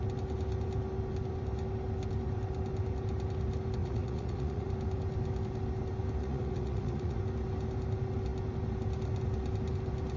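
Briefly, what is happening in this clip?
Cummins ISX 11.9 L six-cylinder diesel engine of a 2014 Motor Coach Industries D4500CT coach running at a steady engine speed: a low drone with a steady mid-pitched hum over it, unchanging throughout.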